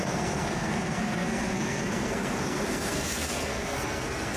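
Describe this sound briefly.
Steady vehicle noise, with a few sharp clicks and knocks.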